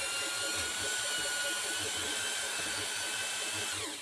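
A corded drill driving a stone cylinder hone inside a Mercury 150 outboard block's cylinder bore, running steadily with a motor whine and an uneven low pulsing. It stops shortly before the end.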